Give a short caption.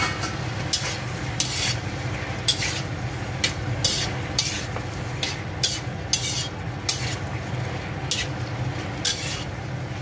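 Shrimp, cucumber and tomato stir-frying in a wok.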